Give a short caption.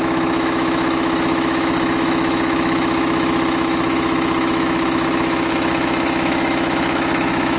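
Front-loading washing machine on its final spin, the drum turning at speed with a steady hum. The owner is not sure whether the machine's counterbalance weight has broken.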